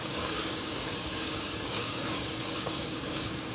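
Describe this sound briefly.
Onions, green chillies and chilli, soy and tomato sauces sizzling as they fry in oil in a steel pot, stirred with a wooden spatula.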